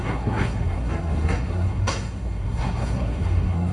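A medium-duty tow truck's engine runs steadily while it rear-tows a lifted forklift over railroad tracks. Irregular metallic clanks and rattles come from the towed forklift and tow gear as they bump over the rails, the loudest right at the start and about halfway through.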